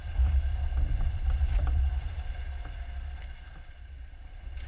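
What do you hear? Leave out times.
An old farm tractor's engine running as the tractor carries a heavy load slowly on its forklift mast.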